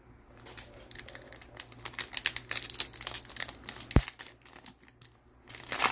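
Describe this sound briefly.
Plastic cellophane wrapper of a baseball card cello pack being torn open and crinkled by hand.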